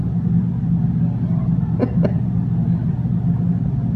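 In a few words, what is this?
hum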